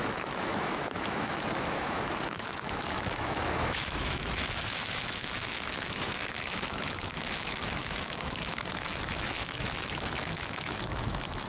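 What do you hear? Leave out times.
Steady rushing noise of water in a flood, heavy rain and running floodwater, with no distinct events.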